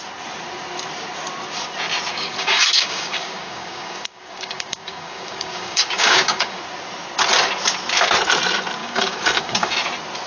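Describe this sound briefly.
Small hand-tool handling: a thin pointed metal tool clicking and scraping against a small black valve pin as it is pried apart by hand.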